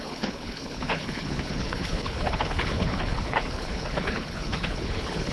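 Mountain bike riding over a rough dirt trail: tyres on loose ground and sharp, irregular clicks and rattles from the bike, over a steady low wind rumble on the helmet camera's microphone.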